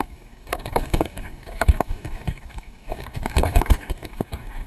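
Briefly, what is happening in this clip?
Mountain bike descending a dirt forest trail at speed: tyres running over loose dirt and roots.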